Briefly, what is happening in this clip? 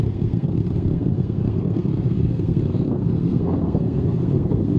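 Motorcycle engine of a tricycle (motorcycle with sidecar) running steadily under way, heard from the sidecar along with road noise.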